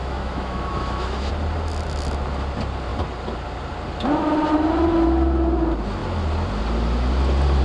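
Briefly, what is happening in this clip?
1100cc Oreion Reeper UTV engine under load while plowing snow with a blade: a steady low rumble, its pitch climbing and dropping several times as the throttle is opened and eased.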